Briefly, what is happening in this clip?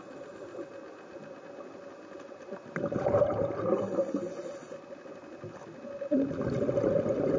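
Underwater scuba dive sound.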